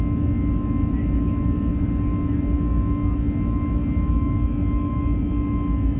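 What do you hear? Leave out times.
Jet airliner engines heard from inside the passenger cabin during the climb after takeoff.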